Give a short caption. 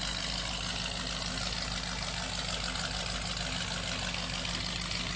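1977 Mercury Marquis V8 idling steadily at about 500–600 rpm, heard at the tailpipe. Its fast idle has just kicked down and the engine is still warming up from cold.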